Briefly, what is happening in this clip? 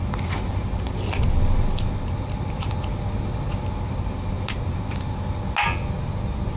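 Small plastic clicks and creaks as a plastic spoon is worked out of its clip on a plastic lid.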